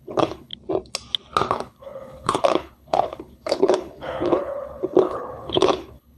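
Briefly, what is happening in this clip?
A person crunching and chewing hard, brittle white pieces of food.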